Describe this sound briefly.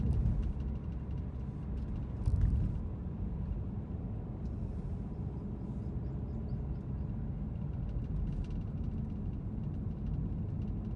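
Car driving along a city road: a steady low rumble of engine and tyres, with a few brief louder bumps.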